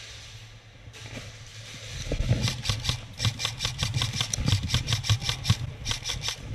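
Rapid, sustained airsoft gunfire: a fast string of sharp cracks that starts about one and a half seconds in and keeps going, over a steady low hum.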